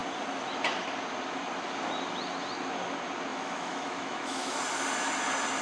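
Izukyu 2100 series Resort 21 electric train at a station, its equipment giving a steady hum. There is a sharp click about a second in, and a high hiss sets in about four and a half seconds in.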